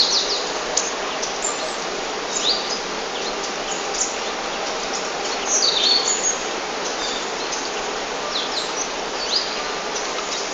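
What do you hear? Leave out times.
Birds chirping in short, scattered calls, many of them quick downward sweeps, over a steady background hum.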